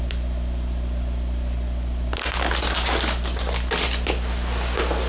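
Plastic tackle packaging crinkling and crackling as it is handled, in a quick irregular run of crackles starting a couple of seconds in, over a steady low hum.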